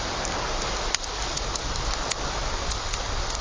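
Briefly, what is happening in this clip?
Okonomiyaki sizzling and frying in a cast iron skillet over a campfire.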